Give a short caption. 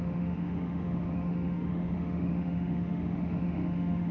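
Steady, unbroken low drone of a RO-RO ferry's onboard engines and machinery, heard from aboard the ship, with a constant deep hum.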